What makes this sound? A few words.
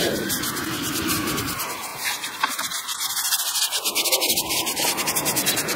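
brush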